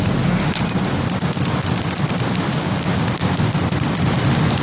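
Wood log fire crackling, with many small sharp pops and two louder pops, one just under a second in and one past three seconds, over a steady faint hiss.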